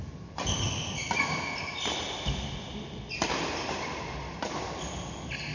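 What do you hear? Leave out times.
Badminton rally.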